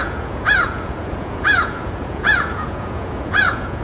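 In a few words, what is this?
crow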